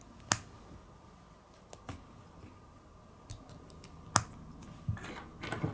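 Plastic K'nex rods and connectors clicking as they are snapped together, a few sharp separate clicks with a short run of rattling and clicking near the end.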